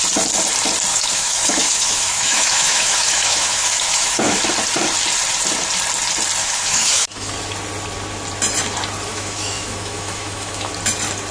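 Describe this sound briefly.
Marinated jackfruit pieces going into hot oil in a kadai and sizzling as they deep-fry.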